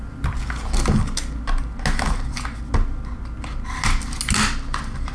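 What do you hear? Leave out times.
Trading cards and their packaging being handled on a glass counter: scattered sharp taps and clicks as cards are set down, and rustling and tearing of the pack wrapper.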